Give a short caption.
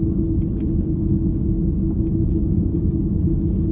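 Steady low rumble inside an Airbus airliner's cabin as it taxis, with a constant hum held throughout.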